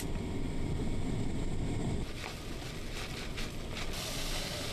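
Gas hob's igniter clicking rapidly, stopping just after the start as the burner lights, followed by a low rumble until about two seconds in. Rolled oats are then poured from a bag into a steel saucepan with a rustle, and about four seconds in milk pours into the hot pan with a steady hiss.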